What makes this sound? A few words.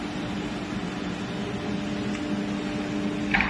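CNC router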